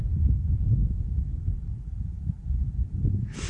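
Wind buffeting the camera microphone as a steady low rumble. Near the end comes a short breathy exhale as the runner starts to laugh.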